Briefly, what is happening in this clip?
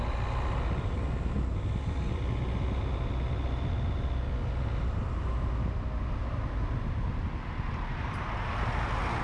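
Car driving through city traffic: a steady low rumble of engine and road noise.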